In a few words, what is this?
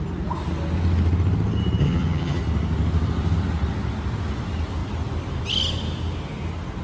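traffic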